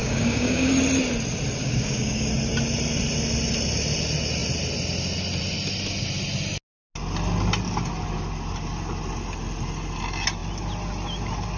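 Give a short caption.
Fendt 930 tractor's diesel engine running under load while pulling a four-furrow plough, its pitch rising and falling a few times.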